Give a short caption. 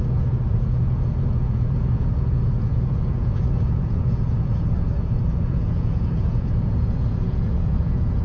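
V/Line diesel passenger train running, a steady low rumble of engine and wheels on the track.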